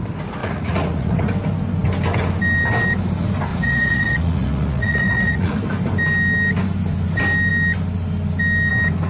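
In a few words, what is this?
dump truck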